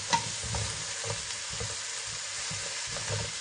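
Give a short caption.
Diced onion, potato, carrot and celeriac sizzling in butter in a stainless steel pot, as a spatula stirs and scrapes the vegetables with frequent clicks and knocks against the pot.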